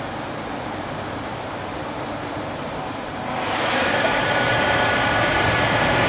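NORTE VS 500 Speed vertical machining center at work. A steady machine hum grows louder about three and a half seconds in, becoming a rush with a high whine that holds for about three seconds and begins to ease off at the end.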